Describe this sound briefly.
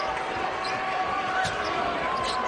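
A basketball being dribbled on a hardwood court during live play, under steady arena crowd noise with voices.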